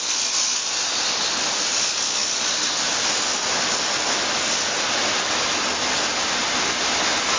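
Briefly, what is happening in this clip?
1998 Intorex RM-115 automatic copy lathe cutting spinning wooden blanks.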